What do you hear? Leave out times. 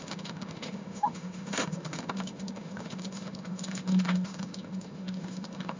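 Close-miked eating sounds: chewing and biting on melted cheese and tteokbokki, with small clicks throughout over a low steady hum.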